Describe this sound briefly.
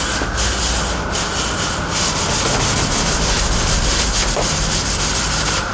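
Paper towel rubbing finish onto a wooden box turning on a lathe, over the lathe's steady low hum, with a few faint clicks.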